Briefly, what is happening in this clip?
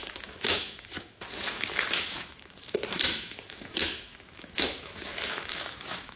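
Hands squeezing and kneading a large mound of clear glitter slime mixed with small beads and sequins, giving dense sticky crackling and popping. The sound comes in three runs of handling with two short pauses between them.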